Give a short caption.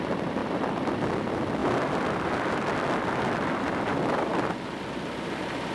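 Hürlimann D70 tractor's diesel engine running steadily as it drives along the road, heard from the driver's seat.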